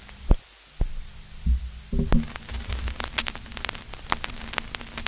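Low steady hum with scattered sharp clicks and a few heavier thumps. It cuts out completely for a moment about half a second in.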